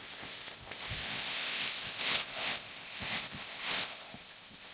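Rustling and scuffing in several swells as someone crawls through a tight cave passage, a nylon-type jacket brushing close against the microphone.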